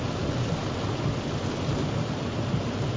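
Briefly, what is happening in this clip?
Heavy rain falling on a car's roof and windshield, heard from inside the car: a steady, dense hiss with scattered louder drop hits.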